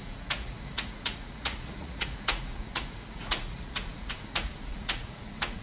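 Chalk clicking and tapping on a blackboard as an equation is written: sharp, irregular taps, about two to three a second.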